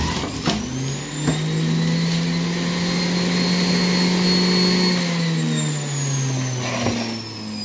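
Electric juicer's motor running with a steady whine, its pitch sliding down from about five and a half seconds in as the motor slows, with a few short knocks early on and near the end.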